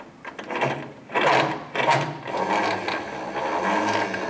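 Two sharp plastic clacks, then a steady whir as the wind-up radio's gear and pulley drive spins.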